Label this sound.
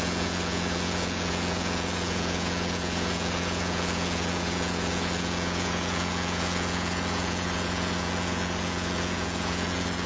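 helicopter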